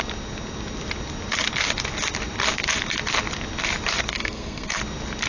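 Rubik's Cube layers being twisted quickly by hand: runs of quick plastic clicks and clacks, with a short pause near the start.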